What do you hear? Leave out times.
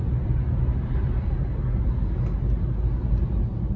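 Low, steady rumble of a car's engine and road noise heard from inside the cabin while creeping in slow traffic.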